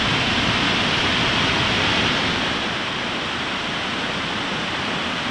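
Steady rushing of the Upper Kings River, an even hiss of flowing water that dips slightly in level about two and a half seconds in.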